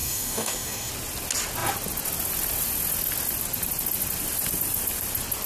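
A fishing reel being reeled in after a cast: one sharp click, then a fast, faint ticking over a steady background hiss.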